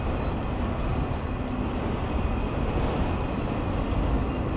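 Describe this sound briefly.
Autorack freight cars rolling past close by.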